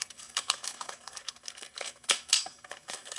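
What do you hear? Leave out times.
A 1:64 diecast car's windowed cardboard box and plastic tray being worked open by hand: a dense run of clicks, crinkles and rattles.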